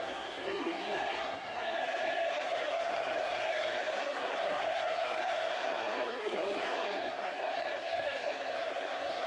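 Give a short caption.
Football stadium crowd chanting and singing together, a steady mass of voices carrying a wavering tune.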